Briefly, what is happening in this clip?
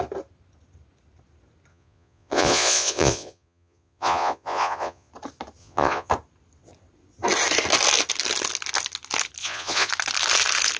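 A thin clear plastic mold crinkling and crackling as it is handled and pressed with fingers.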